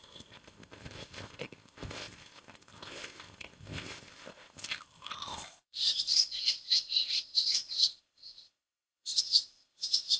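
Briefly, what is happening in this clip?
Chicks peeping in short clusters of high chirps.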